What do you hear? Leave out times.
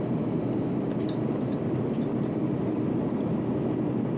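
Steady cabin noise of an Airbus A350 in flight: the even rush of airflow and engines heard inside the cabin.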